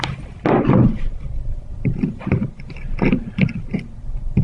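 A metal hand tool scraping and picking at the copper foil along the edge of a stained glass box, in a series of short, irregular strokes, the loudest about two-thirds of a second in. The foil is being cleaned off the edge where the old hinge was torn away.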